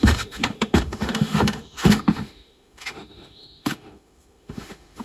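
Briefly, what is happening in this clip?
Plastic engine top cover being prised off its mounting points and lifted away by hand.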